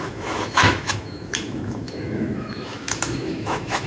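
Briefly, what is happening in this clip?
Kitchen knife cutting a raw potato into fry strips.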